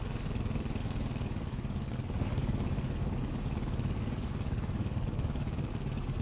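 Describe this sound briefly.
Off-road motorcycle engines running, heard from the rider's helmet.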